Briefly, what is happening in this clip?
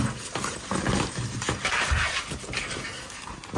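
Hands handling a fabric children's backpack: irregular rustling, rubbing and scraping of the fabric body and padded shoulder straps.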